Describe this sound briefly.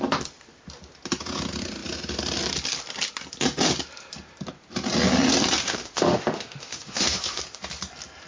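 Clear plastic wrap on a cardboard shipping box crinkling and crackling as hands press on and handle the box, with many small sharp clicks and rustles.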